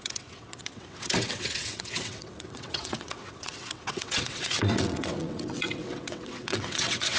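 Split firewood being loaded into an open cast-iron wood stove: scattered knocks and small clicks of logs and gloved hands against the firebox. The loudest is a sharp knock about four and a half seconds in that rings briefly.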